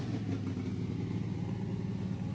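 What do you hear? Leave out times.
Carbureted big-block Chevy V8 idling steadily.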